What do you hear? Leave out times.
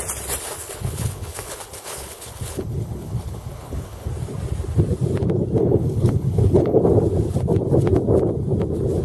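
Wind buffeting the camera's microphone.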